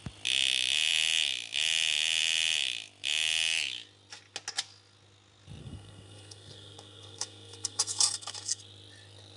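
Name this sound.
engraving handpiece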